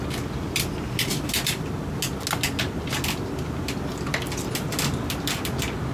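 A scatter of light, sharp clicks and ticks, about fifteen, from dogs shifting about inside a wire crate, over a faint low room hum.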